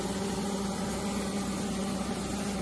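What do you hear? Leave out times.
Engine-driven high-pressure drain-cleaning jetter running steadily at high pressure while its rotary nozzle sprays inside a pipe.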